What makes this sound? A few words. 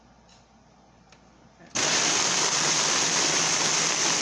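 blender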